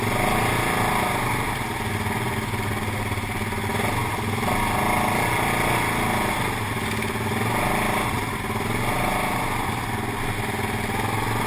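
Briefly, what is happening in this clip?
Quad bike (ATV) engine running under way on a rough dirt trail, with a few brief knocks.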